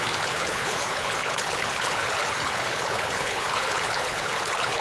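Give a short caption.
Shallow mountain creek rippling over rocks: a steady rush of running water.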